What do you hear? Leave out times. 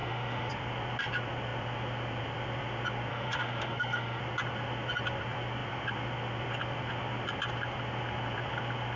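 Scattered light metallic clicks and taps of hand tools (pliers and a driver) on steel muffler parts as the muffler end cap and baffle are fitted.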